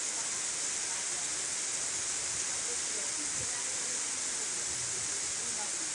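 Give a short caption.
Heavy rain pouring onto standing floodwater, a loud, steady, even hiss.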